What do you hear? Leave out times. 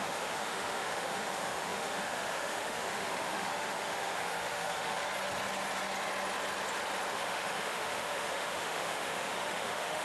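T-150K wheeled tractors' diesel engines running at close range, a loud, steady mechanical drone.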